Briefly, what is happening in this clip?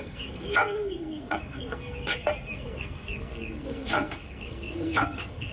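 A few light clinks of kitchenware over quiet.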